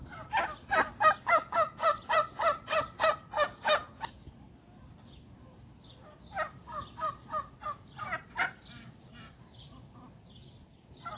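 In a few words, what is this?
chicken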